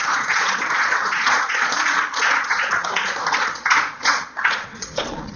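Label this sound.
audience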